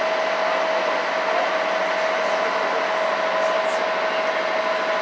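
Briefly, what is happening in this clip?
A cruise boat's engine running steadily while underway, heard from on board: an even drone with a constant hum.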